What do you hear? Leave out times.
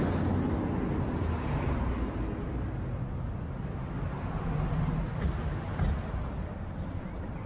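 Old saloon car driving.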